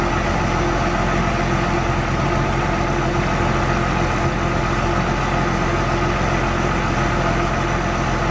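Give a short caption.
Truck engine running steadily at idle while the hydraulic crane is worked.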